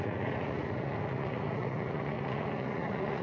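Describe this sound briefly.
Riding noise of a mountain bike heard from a body-mounted action camera: steady wind rush on the microphone and tyres rolling on pavement.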